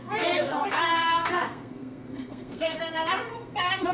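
Women's excited, drawn-out voices, with a few sharp hand claps in the first second and a half.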